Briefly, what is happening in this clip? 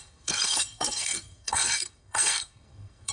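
A large steel chopping knife rasping against a wooden log in a run of short scraping strokes.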